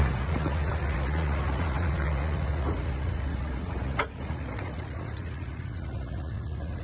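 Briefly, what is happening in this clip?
Four-wheel drive's engine running under load as it crawls through a deep rut.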